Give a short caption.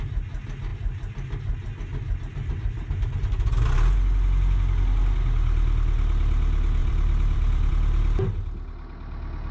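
Caterpillar D4C bulldozer's diesel engine, first idling unevenly.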